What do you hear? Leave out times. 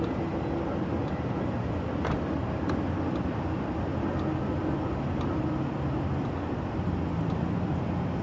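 Volvo V90 T6's turbocharged and supercharged 2.0-litre four-cylinder engine idling at the exhaust.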